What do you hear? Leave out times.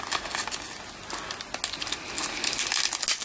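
Plastic shrink-wrap on a Blu-ray case crinkling and tearing as it is cut with a knife and picked and pulled at by hand. It comes in short, scattered bursts.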